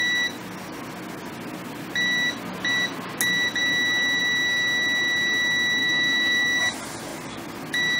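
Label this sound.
multimeter beeper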